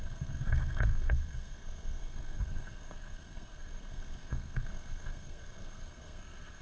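Scale RC rock crawler picking its way over rock and dirt: scattered knocks and clunks, loudest about half a second in, over low rumbling noise, with a faint electric motor whine in the second half.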